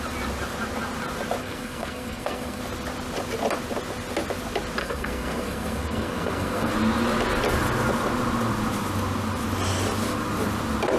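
Domestic sewing machine buzzing faintly and slowly as fabric is fed under a wide hem foot, with a few light clicks.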